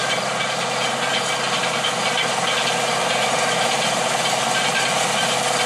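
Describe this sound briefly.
International Harvester 1460 Axial-Flow combine harvesting soybeans: the engine, grain head and threshing machinery running together as one dense, steady noise. It grows louder as the combine draws near.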